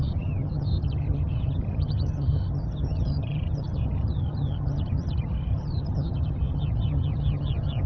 Tempelhofer Feld, Berlin - spring morning ambience
spring morning ambience on Tempelhofer Feld, old airport area. Many Eurasian skylarks (Alauda arvensis) in the air, and distant rush hour noise from the Autobahn A100
(SD702, S502 ORTF)